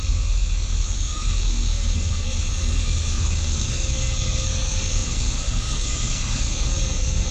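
Steady running noise of building ventilation equipment: a deep rumble with a broad hiss of moving air over it and a few faint steady tones.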